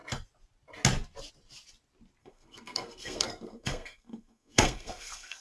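Masking tape being cut and pulled off a dried, curved willow form with a craft knife, the cane knocking on the tabletop as it is handled. Scratchy crackling, with sharp knocks about half a second in and near the end.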